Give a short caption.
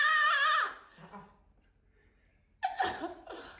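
A thump during a side-lying chiropractic back adjustment.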